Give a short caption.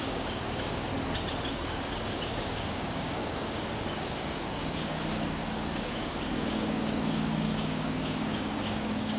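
Steady, high-pitched insect chorus.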